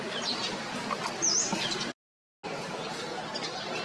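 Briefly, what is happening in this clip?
Outdoor ambience.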